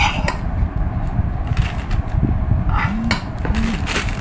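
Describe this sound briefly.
Kitchen utensils clinking and knocking against pots and dishes, with stirring.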